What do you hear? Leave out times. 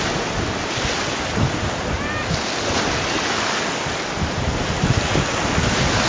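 Small surf washing up a sandy beach, each wash swelling and fading, with wind buffeting the microphone.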